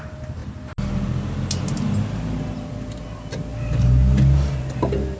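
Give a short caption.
Metal clinking.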